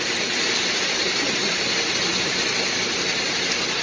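An engine running steadily under a broad hiss, with no strokes or changes.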